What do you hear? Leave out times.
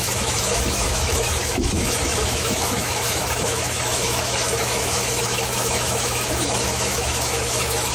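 Wire whisk stirring a thickening roux-based sauce in a stainless saucepan, a steady liquid swishing.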